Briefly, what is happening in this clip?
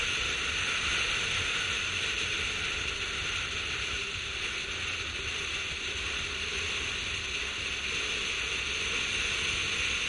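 Steady rushing wind noise on a roof-mounted action camera's microphone as the car drives around the track, with a low rumble of the car and tyres beneath it.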